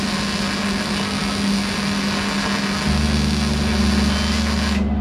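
Wire-feed welder arc crackling and hissing steadily as a bead is laid on the car's sheet-steel body. It cuts off sharply about four and a half seconds in.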